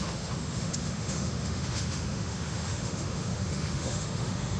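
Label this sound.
ambient noise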